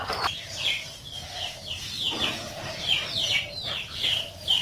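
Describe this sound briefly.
Chickens clucking and peeping, a string of short, high, falling calls repeated over and over.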